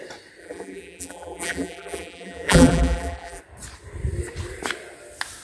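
A single heavy thump about two and a half seconds in, with a short ringing tail, among fainter knocks and handling noises.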